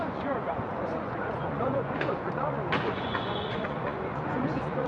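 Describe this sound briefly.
Outdoor roller hockey rink ambience: indistinct players' voices and chatter over steady city background noise.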